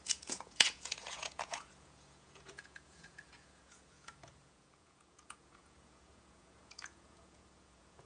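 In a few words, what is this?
plastic bottle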